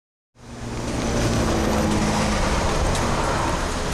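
Silence, then city street traffic noise fading in about half a second in, with a motor vehicle's engine running close by.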